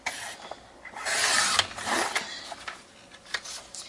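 Fiskars sliding paper trimmer cutting through cardstock: the blade carriage scrapes along its rail for about a second, with a few light clicks and taps of the trimmer and paper around it.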